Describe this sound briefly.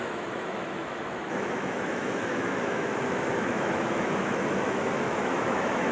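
Heavy-haul truck's engine and tyres as a steady rushing noise that grows louder as it approaches.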